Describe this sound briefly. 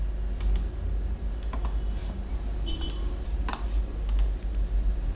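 A few faint computer mouse clicks, spaced irregularly, over a steady low electrical hum.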